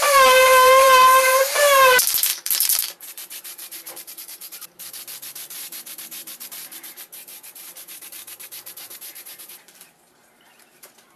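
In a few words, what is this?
power tools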